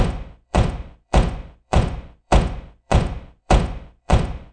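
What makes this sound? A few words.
car door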